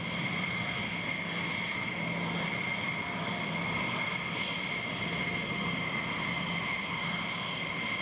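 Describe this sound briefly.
F-16 Fighting Falcon jet engines running at taxi power, a steady loud rush with a constant high-pitched whine.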